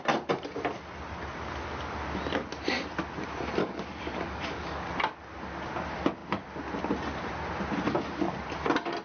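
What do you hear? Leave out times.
Clicks, knocks and rustles from hands working on plastic parts in a car's engine bay over a steady low hum.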